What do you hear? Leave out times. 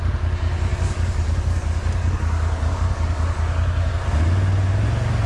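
Can-Am ATV engine running steadily with a low rumble and a steady whine above it.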